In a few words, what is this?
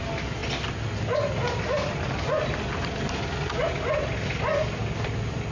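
dog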